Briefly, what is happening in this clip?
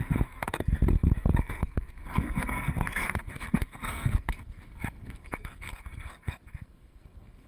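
Handling noise from a GoPro camera being moved and turned around.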